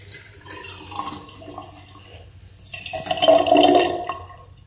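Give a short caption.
Urinal flush valve (chrome flushometer) flushing.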